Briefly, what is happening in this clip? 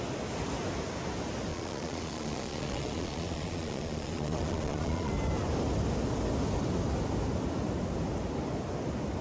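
Ocean surf breaking on a sandy beach.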